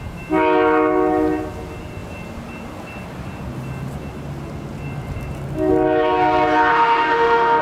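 CN diesel locomotive's multi-note air horn: a short blast about half a second in, then a long blast starting about five and a half seconds in, over the low running of the approaching locomotive's engine.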